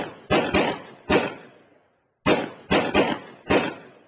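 A series of sharp impact hits, each dying away quickly: four hits, a brief pause, then four more.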